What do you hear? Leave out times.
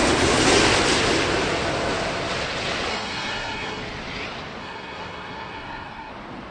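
Jet airliner on final approach passing low overhead.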